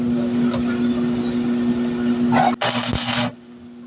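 Steady electrical hum of an arc-welding machine, then, after a sudden break, a short burst of hiss from the welding arc lasting under a second that cuts off abruptly.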